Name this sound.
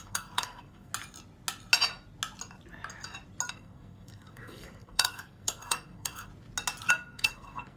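cutlery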